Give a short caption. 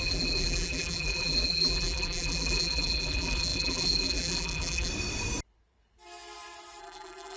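Freight train rolling past with a steady rumble and a high, sustained wheel squeal from the flanges on a tight curve.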